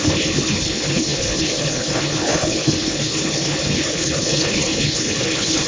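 Low, steady hiss of background room tone, with no distinct sounds standing out.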